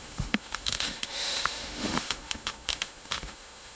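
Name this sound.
fabric rustling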